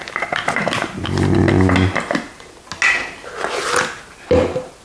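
Plastic clicks and taps as a Blendjet portable blender's lid is unscrewed and its jar handled. A low drawn-out voiced sound comes about a second in, a paper rustle around three seconds in, and a sharp knock near the end.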